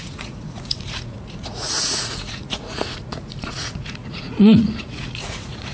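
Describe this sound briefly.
Close-miked chewing of cheese kunafa, shredded pastry filled with stretchy mozzarella: many small wet mouth clicks and smacks.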